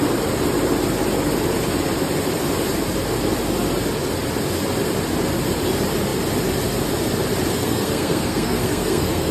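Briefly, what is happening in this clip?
Oat processing machinery running: an oat peeling line with vibrating sieve decks driven by electric vibration motors, giving a steady, even machine noise with no breaks.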